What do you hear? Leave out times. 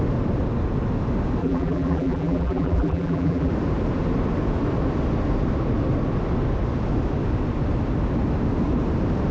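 A car driving steadily along a winding road, heard as an unbroken rumble of tyre and road noise mixed with wind on the camera's microphone.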